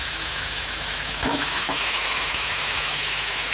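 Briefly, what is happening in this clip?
Marinated beef pieces sizzling steadily in hot oil in a metal pan, just added on top of onions and green chilies.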